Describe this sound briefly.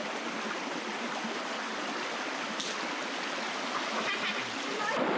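Shallow river running over stones and a riffle.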